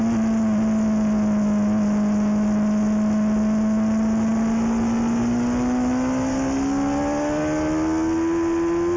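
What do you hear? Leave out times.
Motorcycle engine at racing speed heard from a camera mounted on the bike, loud and continuous with a steady rush of wind.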